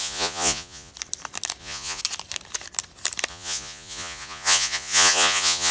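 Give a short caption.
Foil trading-card pack wrapper being torn open and crinkled by hand as the cards are pulled out.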